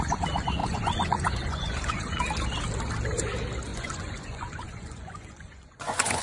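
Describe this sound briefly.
Water splashing and trickling as a husky lies in a shallow muddy pool, over a steady low rumble.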